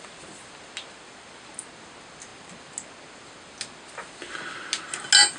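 Small scissors snipping off turkey-biot butts at a fly-tying vise: scattered faint ticks and clicks, with one sharp click about three-quarters through.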